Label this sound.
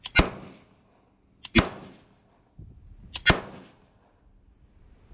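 rifle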